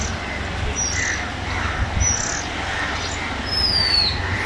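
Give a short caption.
Birds calling outdoors.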